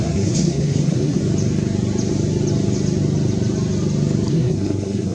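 A steady low engine drone at an even level, with a few faint short high chirps over it.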